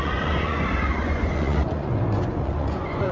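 New Texas Giant hybrid roller coaster train rumbling along its steel track over the wooden structure, with riders screaming. The rumble drops away suddenly about one and a half seconds in.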